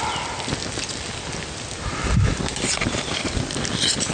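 A knife blade scraping and clicking against a thin metal pan as cooked eggs and cheese are scooped out: a few short sharp clicks spread through, with a soft low thump a little over two seconds in.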